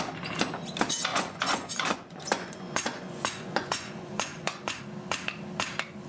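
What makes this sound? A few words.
forging hammer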